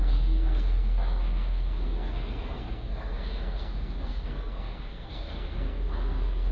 walking in the Station, From the station hall, To the station platform, Footsteps
彰化縣(Changhua County), 中華民國, 13 February 2017